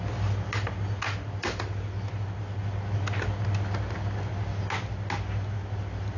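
Plastic snap-fit clips of an Asus X441BA laptop case clicking as the case is pried apart by hand: six sharp clicks in three small groups, over a steady low hum.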